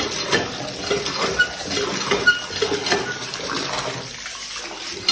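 Water pouring from a hand pump's spout into a plastic bucket, with small glass marbles clinking lightly now and then as they are rinsed in it.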